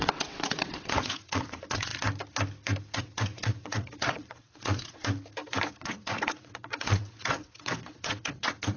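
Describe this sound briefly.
Old hardwood floorboards being pried and torn up.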